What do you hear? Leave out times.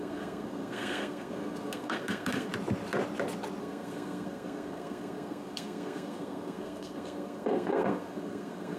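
A glass measuring cup knocking and tapping against the rim of a plastic mixing bowl as flour is tipped into it.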